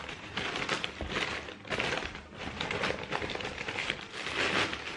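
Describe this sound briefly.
Paper wrapping being rustled and crumpled by hand while a new pair of trainers is unpacked, in a continuous run of crinkles.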